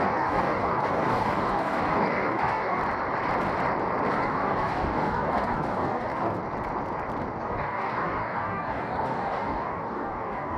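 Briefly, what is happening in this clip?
Wind rushing over a bicycle-mounted camera's microphone while riding along a road, mixed with tyre noise on the asphalt.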